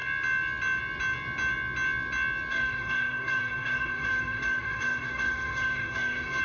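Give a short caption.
Railroad crossing bell ringing steadily while freight cars roll across the crossing, their wheels rumbling on the rails.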